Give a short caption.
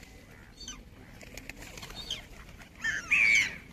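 Gulls calling.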